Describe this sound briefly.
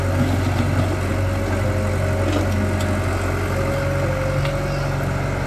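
Caterpillar crawler excavator's diesel engine running steadily, its note rising and falling as the hydraulics are worked.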